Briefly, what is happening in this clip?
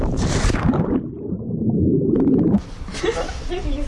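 A person jumping into a swimming pool.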